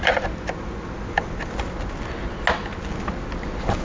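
A handful of faint, sharp plastic clicks as a flathead screwdriver pries at the locking tabs of a dashboard air vent in its plastic trim bezel; the loudest click comes a little under three seconds in.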